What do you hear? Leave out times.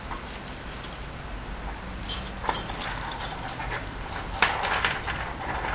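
Hands rummaging in an embroidered fabric bag, with fabric rustling and small metal jewelry clinking in scattered bursts.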